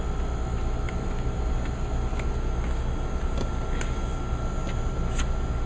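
Steady machine hum with a low rumble and a faint constant whine, with several light clicks and knocks as sticky dough is scraped down from the sides of a steel mixer bowl by hand.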